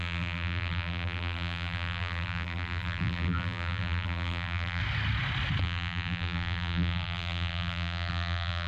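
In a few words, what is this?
tractor engine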